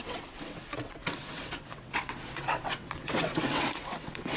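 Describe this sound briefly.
Crinkling of a clear plastic bag and rustling of a cardboard box as toy pieces are pulled out of the packaging, with light clicks of handled plastic parts.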